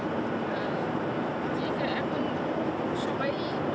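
Steady, loud cabin noise inside a Boeing 787-8 Dreamliner airliner, with a woman's voice speaking faintly over it.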